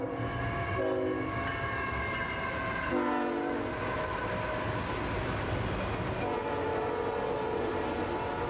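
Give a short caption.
Horn of approaching CSX diesel freight locomotives, sounded as a series of blasts: two long ones, two short ones.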